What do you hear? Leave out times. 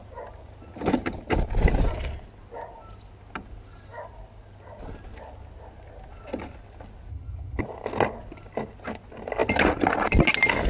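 Hawfinch pecking in a glass cup feeder: irregular taps, clicks and clinks of beak and claws on the glass.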